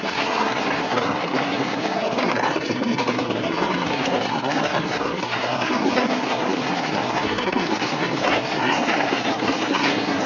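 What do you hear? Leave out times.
Sport motorcycle riding at speed: a steady engine drone under heavy wind rush on the helmet microphone.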